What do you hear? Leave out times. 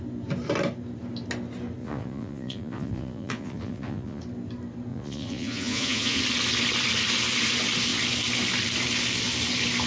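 Fish frying in hot oil in a wok.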